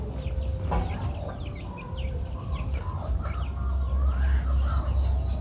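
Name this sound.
chicken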